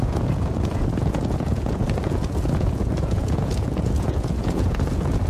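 A steady windy rumble with the faint hoofbeats of a galloping horse over it.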